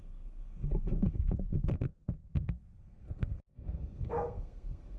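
Plastic power-bank shell being pried apart, a quick run of sharp clicks and cracks as the 18650 cell pack and circuit board are worked loose, followed by two short louder bursts near the end.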